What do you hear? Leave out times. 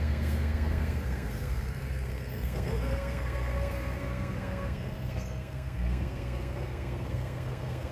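Heavy diesel engine revving up.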